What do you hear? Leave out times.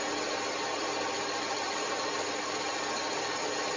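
Small variable-speed benchtop metal lathe (LM-250-IM) running steadily: an even motor and gear hum with a faint steady whine.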